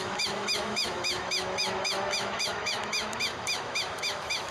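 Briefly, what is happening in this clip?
Southern lapwing (quero-quero) calling.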